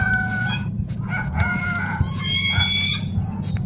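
Long, pitched animal calls in three parts over about three seconds, the last one the highest.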